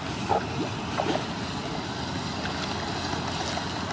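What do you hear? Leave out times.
Steady wind noise buffeting the microphone.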